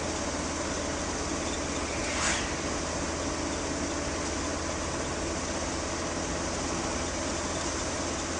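Steady road and engine noise heard inside a moving VW T4 camper van, with a low drone under it. About two seconds in there is a brief whoosh as an oncoming car passes.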